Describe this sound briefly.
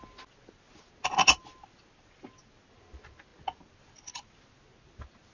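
Clinks and knocks of small iron and steel parts being handled and fitted: a flat arm, a washer and a wing nut on the base of an old iron pottery wheel.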